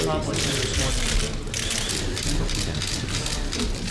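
Many press cameras' shutters clicking fast and overlapping, a steady crackle of clicks, with a brief voice near the start.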